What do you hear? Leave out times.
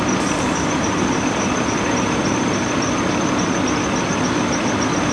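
Fire engines idling, a steady engine hum with a constant low tone and a thin high whine.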